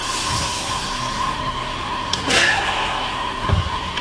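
Footsteps thudding on a plywood subfloor and a short scrape as a man moves around a framed wall. Under them runs a steady low hum with a faint steady tone. Two thumps come near the end, the last one sharp.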